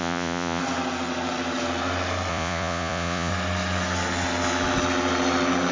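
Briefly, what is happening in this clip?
Powered paraglider trike's small engine and propeller droning in flight, growing steadily louder as it comes back toward and over the listener. The engine note shifts down and up in pitch a few times.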